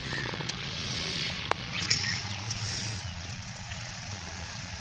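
Outdoor yard ambience: birds calling now and then over a steady low rumble, with one sharp click a little over one and a half seconds in.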